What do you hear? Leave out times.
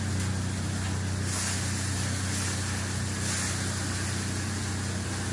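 Silk cotton (kapok) cleaning machine running: an electric motor belt-driving a rotating drum.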